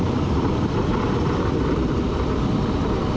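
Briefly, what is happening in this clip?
Vehicle under way, recorded on a GoPro: a steady, dense rush of noise with no breaks or changes in level.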